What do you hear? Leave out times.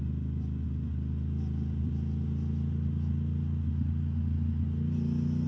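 2021 Triumph Speed Twin 1200's parallel-twin engine running steadily under way through British Customs Turnout exhaust tips.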